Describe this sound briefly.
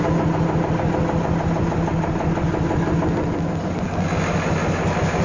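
Lanz Bulldog D6016 tractor's single-cylinder two-stroke hot-bulb engine running after restoration, with a steady rapid thumping beat.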